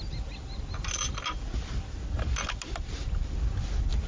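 Wind rumble on the microphone, with a bird chirping a quick run of about six repeated notes during the first second. A few sharp clicks come about a second in and again a little before three seconds.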